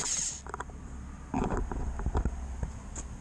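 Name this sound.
impact driver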